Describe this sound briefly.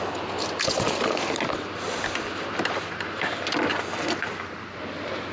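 About five scattered knocks and clicks of gear being handled on a fishing boat.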